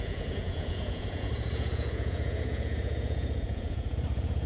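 Kawasaki ER-6n's parallel-twin engine running at low revs while the motorcycle is ridden slowly. The engine gets a little louder about one and a half seconds in.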